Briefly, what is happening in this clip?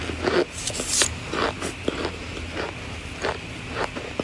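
Biting and chewing chunks of compressed cornstarch.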